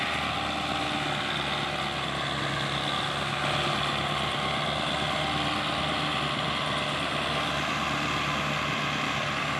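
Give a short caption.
Diesel tractor engines running steadily under load while hauling a heavily loaded sugarcane trolley.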